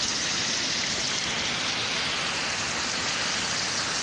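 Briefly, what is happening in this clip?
Heavy rain pouring down onto a flooded street, a loud steady hiss of rain on running water.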